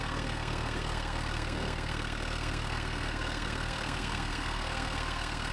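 Mahindra Yuvo Tech+ 585 tractor's four-cylinder diesel engine running at a steady, even speed.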